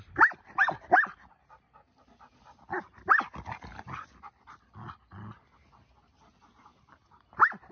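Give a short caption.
A husky and wolf dog pups play-fighting: short, sharp barks and yips in quick runs.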